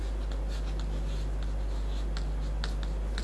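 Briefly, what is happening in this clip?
Chalk writing on a chalkboard: a run of short scratches and taps as the chalk forms symbols, over a steady low electrical hum.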